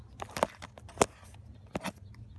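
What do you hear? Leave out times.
Handling noise: irregular sharp clicks and knocks.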